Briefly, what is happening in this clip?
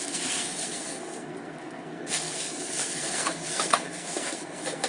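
ABU Ambassadeur 2500C baitcasting reel's spool spinning freely with a steady whir. The reel is tuned, with its oil cut to a minimum for the least drag.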